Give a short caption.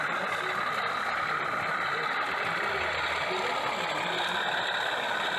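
O gauge model train running, a steady mechanical whir of motor and gearing.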